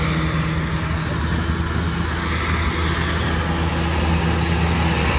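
A motor vehicle's engine running steadily at an even speed, a low, constant hum.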